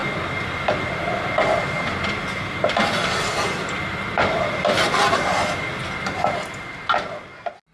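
A utensil stirring in a pot or pan, knocking and scraping against it: about ten sharp knocks at uneven intervals with softer rubbing between. The sound cuts off suddenly near the end.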